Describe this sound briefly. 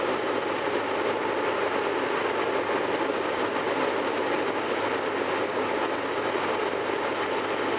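Cessna 172's piston engine and propeller droning steadily in flight, heard from inside the cabin along with the rush of air.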